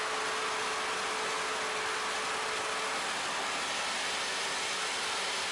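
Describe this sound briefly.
Kubota ARN460 combine harvester running at work cutting rice: its engine and threshing machinery make a loud, steady noise.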